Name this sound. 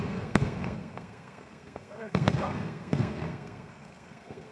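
fireworks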